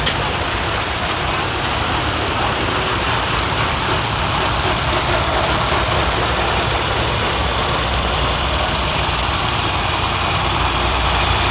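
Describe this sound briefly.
Antique farm tractor engines running as the tractors drive past one after another.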